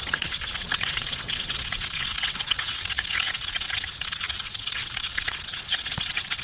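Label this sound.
frying pan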